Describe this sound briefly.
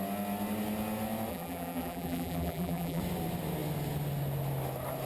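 Euro Rod race car's engine running hard under race load. Its note climbs steadily as the car accelerates and drops sharply as it lifts off, several times over, like laps of a short oval.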